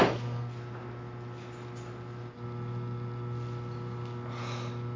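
A single loud revolver gunshot right at the start, dying away within about half a second, followed by a steady low hum.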